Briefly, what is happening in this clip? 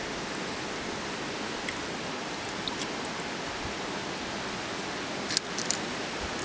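Steady hiss of shallow river water running among stones.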